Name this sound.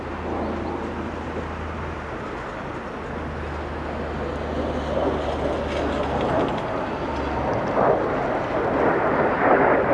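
jet aircraft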